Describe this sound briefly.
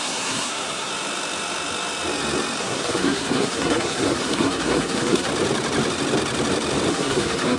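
Electric motor and geared drivetrain of an Axial SCX10 III RC crawler whining as it crawls through loose sand, cutting out briefly several times as the throttle is let off.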